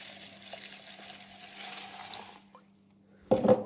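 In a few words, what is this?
pouring water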